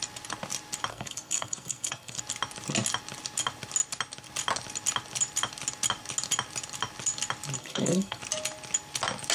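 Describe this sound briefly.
Refrigeration service ratchet wrench clicking as it turns a king valve stem inward, front-seating the valve: a long run of quick, irregular metallic clicks with short pauses between strokes.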